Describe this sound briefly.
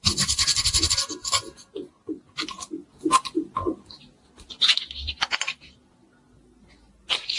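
Hands squishing and handling modeling clay: a quick run of small clicks and squishes.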